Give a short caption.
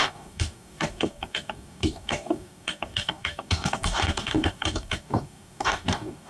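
Typing on a 60% mechanical keyboard with lubed switches: quick runs of key clicks and clacks, broken now and then by short pauses.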